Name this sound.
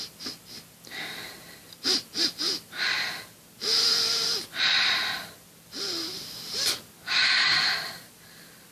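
human voice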